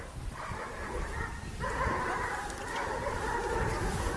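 Dogs barking, thick and continuous from about two seconds in, with a short break near the end, over a low rumble.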